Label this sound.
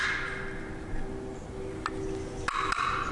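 turkey call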